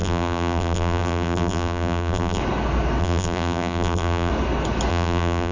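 Repeated sharp clicks on a laptop, paging quickly through photos, about two or three a second, over a steady low hum.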